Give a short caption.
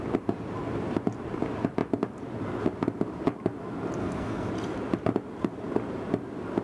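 Aerial fireworks display: a dense, almost unbroken run of bangs and crackles over a steady haze of noise.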